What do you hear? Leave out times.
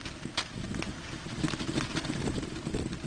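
Mountain bike rolling over rough grassy ground, with steady wind noise on the microphone. Several sharp knocks and rattles come as the bike goes over bumps.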